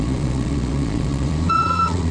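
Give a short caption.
Volvo mini excavator's diesel engine running as its raised, mud-caked track turns.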